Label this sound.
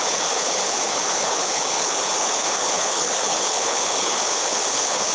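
rushing water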